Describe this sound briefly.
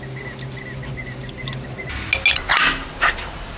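Steel die covers clink and knock as they are handled and bolted onto the power hammer dies with an Allen key.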